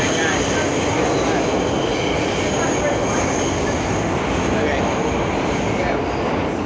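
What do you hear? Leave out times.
Subway train running between stations, heard from inside the car.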